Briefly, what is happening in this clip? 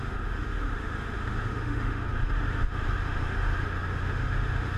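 Off-road motorcycle engine running steadily as it is ridden along a track, heard from a helmet-mounted camera.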